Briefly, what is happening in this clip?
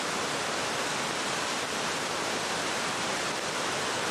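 Swollen river in flood rushing as a loud, steady torrent.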